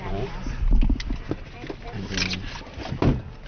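Handling knocks and rustles from people climbing into and settling in a small plane's cabin, with a dull thump a little over half a second in and one sharp knock about three seconds in, the loudest.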